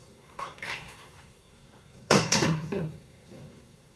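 Eggs being knocked against the rim of a stainless steel mixing bowl and cracked open: a few short sharp knocks, the loudest two close together about two seconds in, with lighter shell clicks after.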